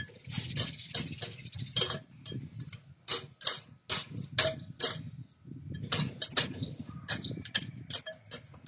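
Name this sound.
rooster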